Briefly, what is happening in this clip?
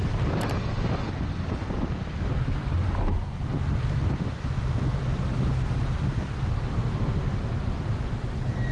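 Kawasaki Z650's parallel-twin engine running steadily at low revs as the bike crawls and waits in slow city traffic, with the noise of surrounding cars.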